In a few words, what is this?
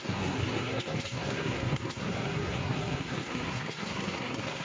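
train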